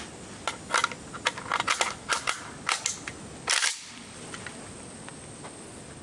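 Yugoslavian AK-pattern rifle firing 7.62x39 steel-core surplus rounds semi-automatically at a steel gong: about ten sharp shots in quick, uneven succession. The shooting stops about three and a half seconds in.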